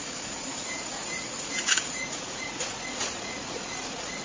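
A few short sharp clicks from wire connectors and terminals being handled in the mixer's electrical box while a replacement start capacitor is wired in, the loudest about two seconds in, over steady background noise.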